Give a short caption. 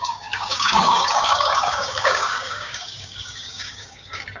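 Water poured from a plastic water sachet into a plastic cup.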